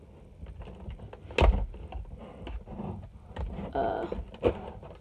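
Cardboard and plastic toy packaging being pulled and handled by hand, with scattered clicks and scrapes and a thump about one and a half seconds in.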